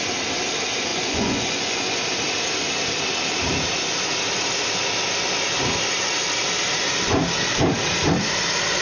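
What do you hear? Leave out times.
Steam locomotive with a steady hiss of steam.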